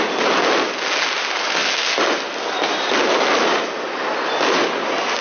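Fireworks going off in quick succession: a dense, unbroken run of pops and bangs from rockets launching and bursting overhead.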